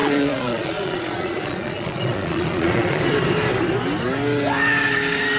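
Corded electric chainsaw revving. Its motor whine winds down just after the start, then about four seconds in it spins up again, holds steady, and begins to wind down at the end.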